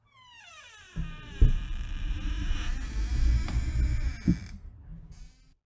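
A descending pitched sweep, then a low rumble with two heavy thuds about three seconds apart, fading away near the end.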